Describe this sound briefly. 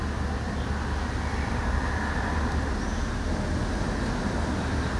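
Outdoor ambience: a steady low rumble.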